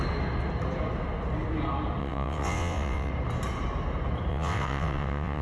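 Badminton rackets striking a shuttlecock in a rally: a few sharp hits, the clearest two about two seconds apart, over steady hall noise and faint voices.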